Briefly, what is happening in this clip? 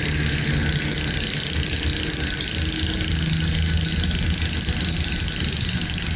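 Meijun bicycle wheel's freehub pawls clicking rapidly in a continuous buzz as the wheel spins.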